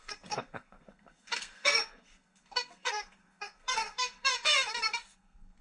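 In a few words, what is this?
squeaky toy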